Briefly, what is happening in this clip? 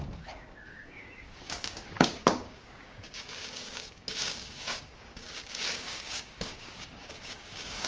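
A tire being worked onto a rim by hand on a manual tire changer: irregular rubbing and scuffing of rubber, with scattered knocks.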